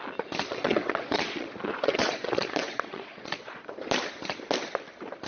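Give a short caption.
Many fireworks and firecrackers going off in the distance across a town.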